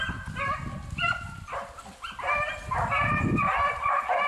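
Hunting hounds baying as they run a hare's trail, several dogs' voices overlapping in a continuing chorus that dips about two seconds in and then comes back louder.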